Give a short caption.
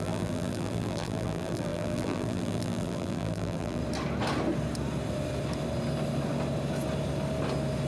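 SANY mini excavator's diesel engine running steadily under hydraulic load as it digs and swings, with a few sharp knocks.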